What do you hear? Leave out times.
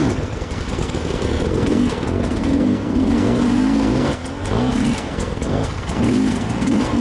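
Dirt bike engine revving up and falling back again and again as it is ridden along a rough trail, with frequent knocks and rattles.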